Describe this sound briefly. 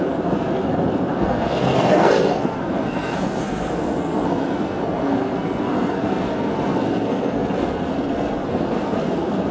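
Steady road and engine noise inside a moving vehicle's cab.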